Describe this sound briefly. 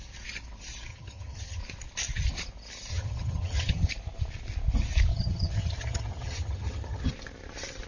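Footsteps and rustling through grass and weeds: irregular short crackles and swishes.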